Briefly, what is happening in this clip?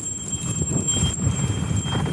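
2013 Specialized S-Works Enduro 26 mountain bike riding a dirt trail: tyres rumbling over the ground and the bike rattling and knocking over bumps. High thin tones come and go throughout.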